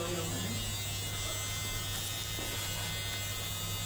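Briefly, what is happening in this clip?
Electric hair clippers buzzing with a steady low hum, under faint voices.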